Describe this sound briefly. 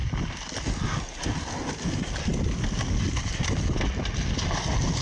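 Mountain bike riding fast down a rough forest trail: tyres rolling over dirt and leaves under a low rumble, with irregular knocks and rattles as the bike goes over bumps.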